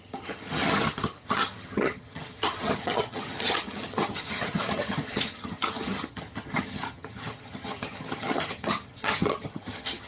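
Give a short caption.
Cardboard shipping box being opened and handled by hand: flaps pulled back, card scraping and rustling, with scattered taps and knocks.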